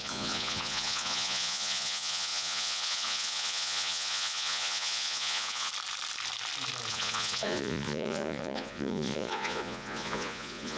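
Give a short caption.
Battered food deep-frying in hot oil in a steel wok: a steady, dense sizzle.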